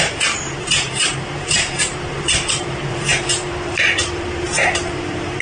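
Kitchen knife chopping through watermelon rind onto a wooden cutting board: a series of sharp, separate chops, about one or two a second at an uneven pace, as the rind is diced into small square cubes.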